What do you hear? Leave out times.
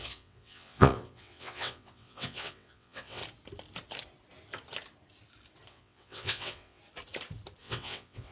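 Soft, sticky bread dough being kneaded by hand in a glazed ceramic dish: a busy run of irregular wet squelches and slaps.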